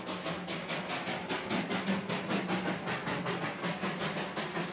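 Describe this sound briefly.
Darjeeling Himalayan Railway steam locomotive approaching with a steady, rapid beat of exhaust chuffs and a steam hiss.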